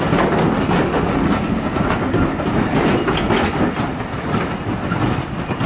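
Railway passenger coaches rolling past, their wheels clicking over the rail joints over a steady rumble, fading as the last coach draws away.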